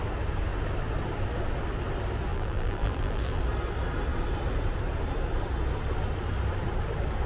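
Steady low rumble and hiss of background noise with no single clear source, the ambient din of a busy hall, with a few faint clicks.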